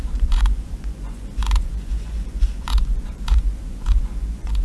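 Irregular soft clicks and short ticking runs from a computer mouse and its scroll wheel, about one every half second to second, over a steady low hum.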